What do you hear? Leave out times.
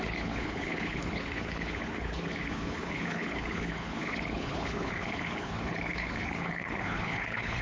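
Frogs calling in short, irregularly repeated chirps over a steady low rumble.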